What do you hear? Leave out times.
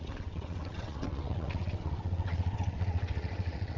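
JCB backhoe loader's diesel engine running with a low, even throb.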